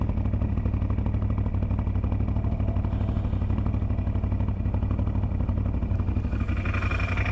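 ATV engine running steadily at low speed under way, with a fast, even pulse; a higher whine joins in near the end.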